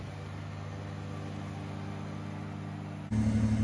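Kubota BX23S subcompact tractor's diesel engine running steadily while mowing with the belly mower, heard from a distance. Near the end it jumps suddenly to a louder, closer engine sound.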